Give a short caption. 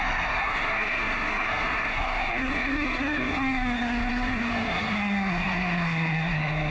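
BMW superbike's inline-four engine at full racing pace with heavy wind rush. It climbs through the gears with quick upshifts.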